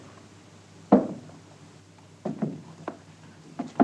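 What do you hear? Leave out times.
A series of about eight sharp knocks at irregular intervals.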